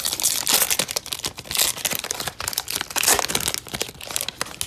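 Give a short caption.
A Panini Contenders football card pack's wrapper being torn open and crinkled by hand: a dense run of crackles and rips.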